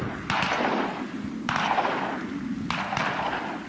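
Four shotgun shots fired at flying ducks, spaced about a second apart with the last two close together, each trailing off in a long echo.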